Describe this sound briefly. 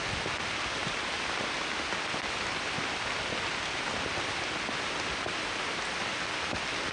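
Steady rain falling on dense forest foliage, an even hiss with scattered louder drops ticking close by.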